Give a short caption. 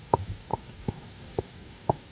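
Close-miked mouth sounds.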